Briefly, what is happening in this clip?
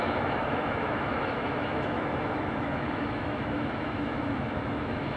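Boeing 777 jet engines on final approach and landing: a steady jet noise with a faint whine on top.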